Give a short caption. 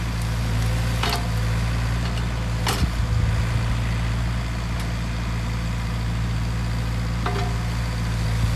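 Sany SY50U mini excavator's diesel engine running steadily while it digs out stumps and saplings, with a few sharp knocks from the bucket working.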